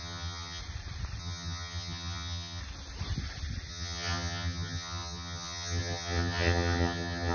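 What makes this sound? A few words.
wind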